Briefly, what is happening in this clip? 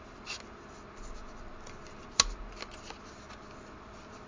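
Paper slips and tarot cards being handled and gathered up on a table: light rustling and scattered small taps.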